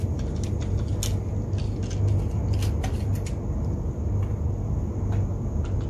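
Scattered small clicks and ticks of a precision screwdriver working small screws out of a DJI Spark remote controller's plastic housing and logic board, over a steady low hum.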